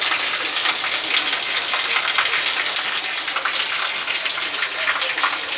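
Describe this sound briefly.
Heavy downpour: a dense, steady hiss of rain hitting concrete and gravel.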